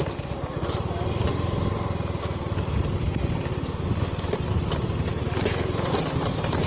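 Small motorcycle engine running steadily while riding, with a few short knocks.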